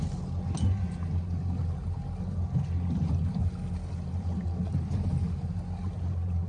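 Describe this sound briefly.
Motorboat engine running steadily as the boat moves along under way.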